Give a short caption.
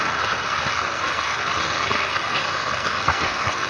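Motorcycle riding on a wet road at about 50 km/h: a steady rush of wind, tyre hiss and engine.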